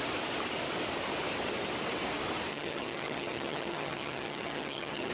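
Strong storm wind rushing steadily through the trees.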